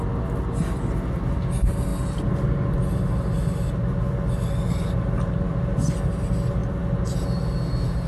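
A small dog in labour breathing heavily: rasping breaths about once a second over a steady low hum.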